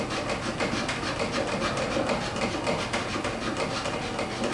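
Plastic water-tank cap on a laser machine being unscrewed by hand: a steady run of rubbing, scraping clicks.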